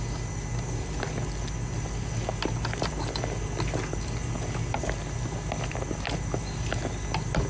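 Corn salad being stirred in a plastic container, first by hand and then with a small wire whisk: soft, scattered clicks and rustles of corn kernels, then a quick run of sharp clicks near the end as the whisk works against the container.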